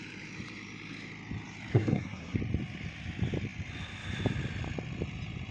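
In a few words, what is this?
tractor engine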